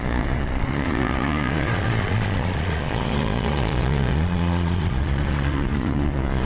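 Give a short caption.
KTM LC4 single-cylinder four-stroke supermoto engine, ridden on track.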